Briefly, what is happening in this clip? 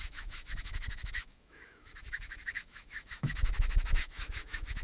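Close-miked ASMR rubbing and brushing against the microphone.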